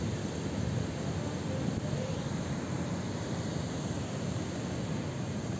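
Steady rushing of river water pouring over the long crest of a masonry weir and down its stepped face.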